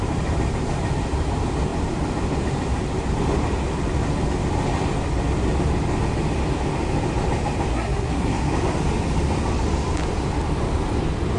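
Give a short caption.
JR West 221 series electric train, a field-added-excitation-controlled EMU, running at steady speed. A continuous low rumble of wheels on rail is joined by faint, shifting motor and gear tones.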